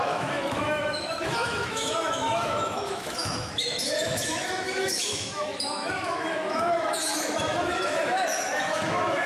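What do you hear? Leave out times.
A basketball bouncing on a hardwood gym floor amid players' voices and shouts, echoing in a large gym.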